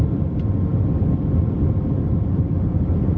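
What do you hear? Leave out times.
Steady cabin noise inside an Airbus A321 in flight: a loud, even rumble of the engines and airflow, with a faint steady hum running through it.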